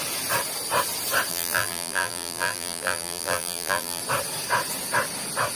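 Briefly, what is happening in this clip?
A dog growling and whining in short bouts.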